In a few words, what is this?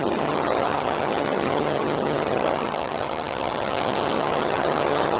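wind noise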